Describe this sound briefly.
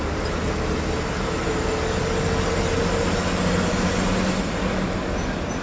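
Diesel bus engine heard from inside the cab, pulling through the gears so that its note rises again and again, over steady road rumble.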